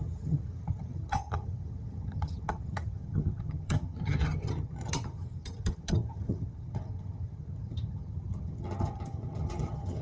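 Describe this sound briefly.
A can of tuna being opened: a knock.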